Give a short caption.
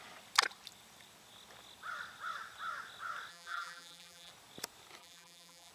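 Insects chirping in a steady, fast-pulsing high drone, broken by a few sharp clicks.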